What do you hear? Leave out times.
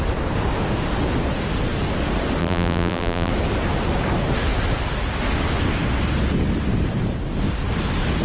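Water of the Amaravathi River rushing over a check dam, a steady loud rush; the dam is full and overflowing after heavy rain.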